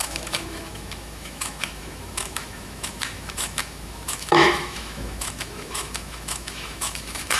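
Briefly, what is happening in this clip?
Scissors snipping a folded strip of paper into very small fringe cuts: many short, crisp snips at an irregular pace.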